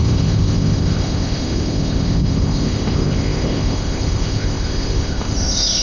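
Steady low rumble of city road traffic. Near the end a shrill squeal made of several high tones sets in and holds.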